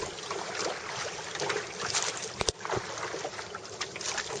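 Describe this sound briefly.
Wind buffeting the microphone over choppy sea water sloshing against a wooden Hankins lifeguard rowboat, with scattered sharp knocks.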